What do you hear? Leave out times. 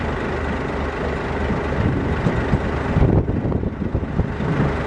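Diesel engines of a sugar beet cleaner-loader and waiting trucks running steadily.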